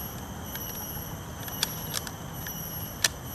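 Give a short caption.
Light metallic clicks and clinks as a small folding wire frame is handled and unfolded.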